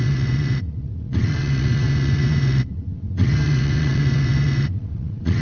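A mobile phone set to vibrate, buzzing in repeated pulses of about a second and a half, each followed by a half-second pause: an incoming call or alert going unanswered.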